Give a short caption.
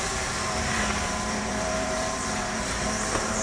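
Hitachi Zaxis 125W wheeled excavator running steadily while it lowers its bucket, with a few light knocks.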